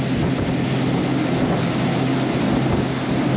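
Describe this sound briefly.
Four Mercury 400 hp outboard engines running at speed on a catamaran center console, a steady engine drone under the rush of wind on the microphone and hull spray.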